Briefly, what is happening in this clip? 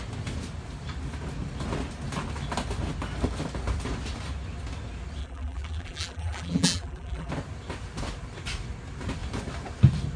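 Scattered clicks and knocks of objects being handled.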